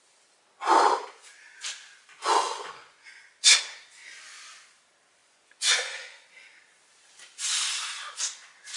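A man breathing hard under exertion while lifting a kettlebell: several sharp, hissing exhales, each a fraction of a second long and spaced a second or two apart.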